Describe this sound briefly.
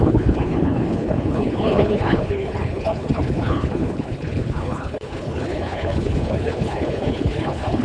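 Long-tail boat's engine running steadily under way, with people talking over it.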